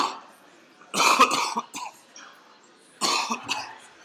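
A man coughing: three loud coughs, at the start, about a second in and about three seconds in.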